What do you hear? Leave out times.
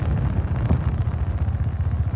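Motorcycle engine running steadily as it is ridden, a fast low pulsing throb, with wind rushing over the microphone.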